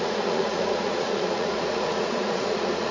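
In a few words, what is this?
airbrush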